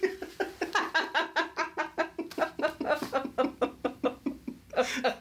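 A woman laughing hard: a long run of quick, even 'ha' pulses, about four a second, breaking off briefly near the end and starting again.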